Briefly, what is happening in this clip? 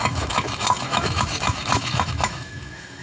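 Steel hook wire being worked with old locking pliers against a stone block.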